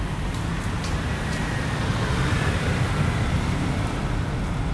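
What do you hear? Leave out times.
City road traffic.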